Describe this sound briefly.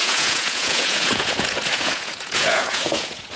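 Thin plastic bag wrapping crinkling and rustling as it is handled around a spotting scope in its cardboard box, in irregular bursts with small clicks and knocks.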